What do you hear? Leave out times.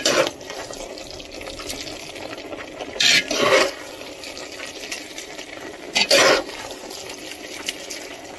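Water poured into a kazan of carrots frying in hot oil.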